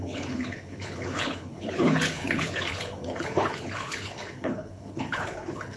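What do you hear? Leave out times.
Wooden paddle stirring a thin, milky rice-flour mixture in a large aluminium pot. The liquid sloshes and splashes in irregular strokes.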